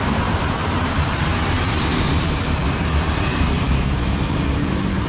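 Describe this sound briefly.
Road traffic: cars and motor scooters passing on a multi-lane street, a steady engine and tyre noise that swells and fades as each vehicle goes by.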